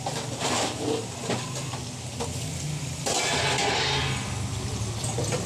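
Pork chunks deep-frying in a steel wok of oil, with a steady bubbling crackle. Metal kitchenware clinks and clatters over it several times, loudest about three and a half seconds in.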